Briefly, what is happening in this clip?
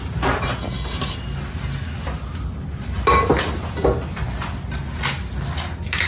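A spatula working sticky marshmallow-coated rice cereal into a glass baking dish, with soft scraping and scattered knocks and clinks against the glass.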